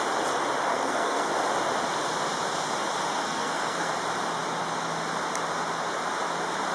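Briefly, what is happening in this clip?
Steady rush of passing motorway traffic, tyre and engine noise blended into one continuous roar.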